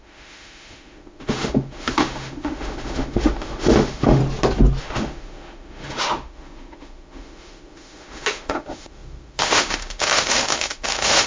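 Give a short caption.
Clear plastic packaging bags crinkling and rustling as gloved hands unwrap a router and its power cable, in several spells with pauses between.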